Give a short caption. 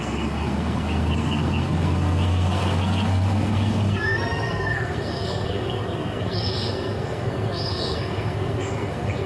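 Outdoor ambience: small birds chirping in short repeated calls over a low steady rumble.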